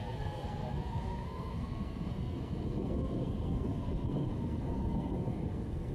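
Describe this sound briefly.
Dalian Metro Line 1 train running, its electric traction motors whining in several steady tones over a rumble.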